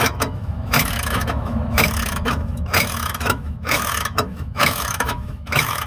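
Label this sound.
ratchet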